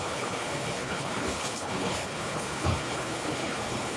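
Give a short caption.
Shark Navigator upright vacuum cleaner running steadily over a shag rug, its motor hum holding several steady tones.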